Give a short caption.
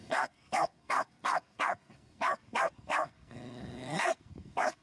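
Cairn terrier barking.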